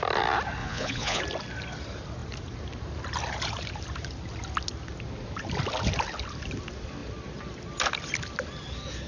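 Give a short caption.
Shallow lake water splashing and sloshing as hands pick snails out of it.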